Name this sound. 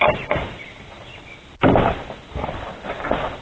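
bolt handling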